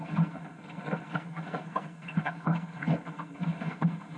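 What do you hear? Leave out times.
Front-loading washing machine in its wash cycle.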